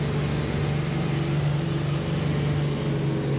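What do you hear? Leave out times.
Engine of a vintage off-road wrecker truck driving through sand, heard from inside the cab.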